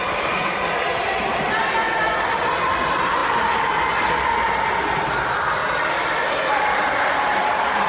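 Babble of many young girls' voices talking and calling out at once, overlapping so that no single voice stands out.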